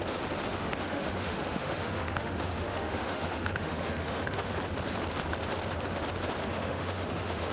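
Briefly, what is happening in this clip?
Steady rush of wind buffeting the camera microphone and rain on a fast bicycle descent in pouring rain, with frequent small ticks of raindrops striking the camera.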